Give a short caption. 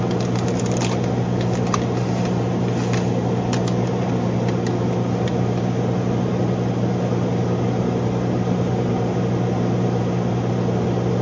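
Food frying in a pan.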